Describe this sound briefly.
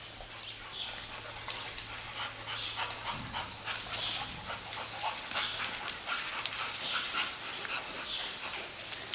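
A group of pit bulls whining and yipping in excitement.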